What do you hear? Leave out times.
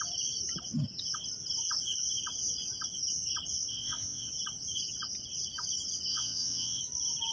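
Crickets trilling steadily in a continuous high chorus.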